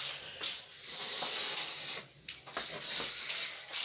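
Rustling and scraping of a small toy can and its packaging being handled and opened, with scattered small clicks.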